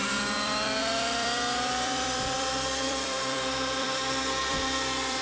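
ALIGN T-REX 700 Nitro radio-controlled helicopter in flight: its nitro engine and rotor make a steady whine of many tones that slowly rises and falls in pitch.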